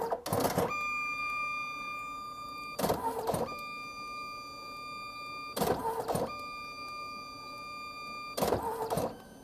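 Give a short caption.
DNP dye-sublimation photo printer printing a 4x6 photo.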